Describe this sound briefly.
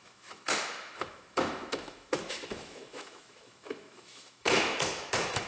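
Plastic retaining clips of a 2019 Ford Explorer door trim panel snapping into the door as the panel is pressed and struck in by hand: scattered sharp snaps and thuds.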